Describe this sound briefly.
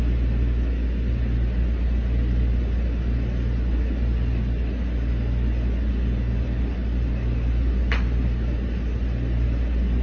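Steady low rumble.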